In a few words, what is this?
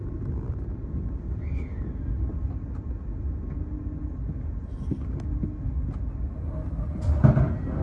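diesel train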